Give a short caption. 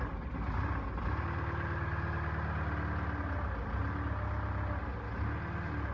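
Gradall telescopic material handler's Detroit Diesel engine running under load while its hydraulics raise the boom.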